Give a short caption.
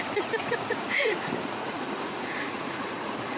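Shallow river running over rocks, a steady rush of water.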